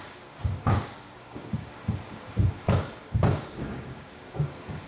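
A series of irregular knocks and thumps: sharp knocks at the start, just before a second in, and twice close together around three seconds, with softer low thuds between.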